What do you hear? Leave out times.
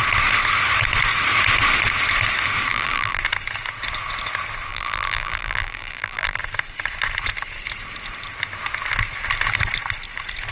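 Downhill mountain bike ridden fast over a rough forest trail: the bike clatters and knocks over roots, rocks and ruts, over the constant rush of tyres on loose dirt and wind rumble on the helmet-mounted camera.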